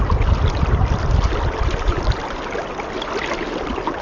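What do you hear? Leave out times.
A swollen river running fast, heard as a steady rush of water.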